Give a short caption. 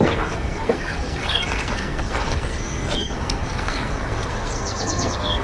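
Outdoor ambience with small birds chirping a few times, short falling chirps and one quick trill, over a faint background hiss.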